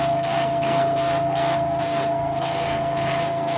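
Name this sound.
airbrush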